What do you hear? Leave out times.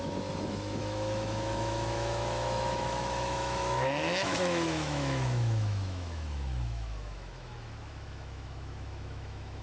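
Subaru EJ20 turbocharged flat-four exhaust note at the twin tailpipes of a stationary car, free-revved.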